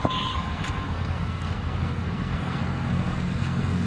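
Steady low rumble of road traffic, a motor vehicle engine running close by, with a few light clicks near the start.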